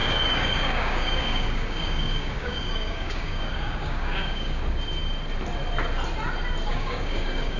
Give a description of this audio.
Walking towards the north direction, Traffic Sound, Sound a variety of shops and restaurants, Please turn up the volume a little. Binaural recordings, Zoom 4n+ Soundman OKM II